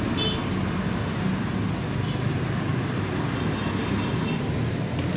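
Steady street traffic noise from motorbikes and cars running, with a brief faint high sound under half a second in.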